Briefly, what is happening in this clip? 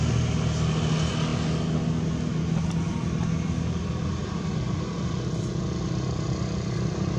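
Road traffic.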